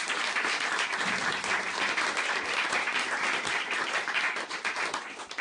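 Small audience applauding, a dense patter of hand claps that thins out about five seconds in and ends with a few last claps.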